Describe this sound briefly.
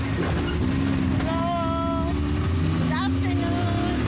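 Motorcycle engine of a tricycle running steadily under way, heard from inside its sidecar.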